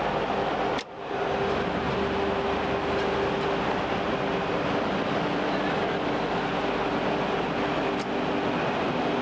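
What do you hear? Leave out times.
Industrial blade-grinding machine running: a steady, loud mechanical noise with a low hum.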